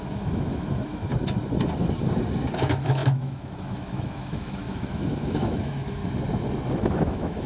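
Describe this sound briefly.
Excavator diesel engine running under load as the bucket digs and lifts wet mud.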